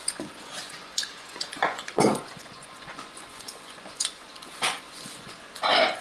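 Sparse mealtime noises from people eating with their hands at a table: a few light clicks, a sharp knock about two seconds in, and two short breathy noises near the end.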